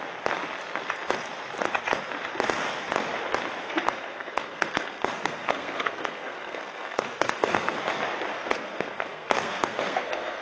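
Aerial fireworks shells bursting in a continuous barrage: many sharp bangs and crackles one after another without a pause, with one louder bang about nine and a half seconds in.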